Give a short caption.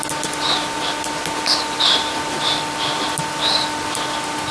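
Irregular small sharp metallic clicks and brief scratches as a scalpel tip picks and pries at the spring bar of an Amazfit Bip watch strap, a bar seized by rust after seawater.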